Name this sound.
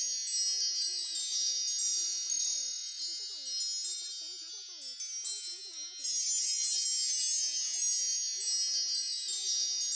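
chimes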